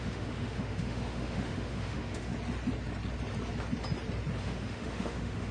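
A boat's engine running steadily, with wind noise on the microphone and sea water washing around the hull.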